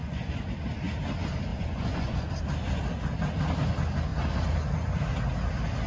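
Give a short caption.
Freight cars of a manifest train, tank cars and autoracks, rolling past close by: a steady rumble of steel wheels on rail, with repeated clicks as the wheels pass over rail joints.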